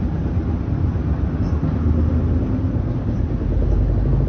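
Hyundai Grand i10 engine idling steadily while running with its crankshaft position sensor removed.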